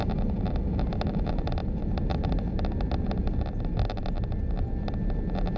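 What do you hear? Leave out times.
Airbus A330 airliner taxiing, heard from inside the cabin: a loud, steady engine and rolling rumble with a constant patter of small clicks and rattles.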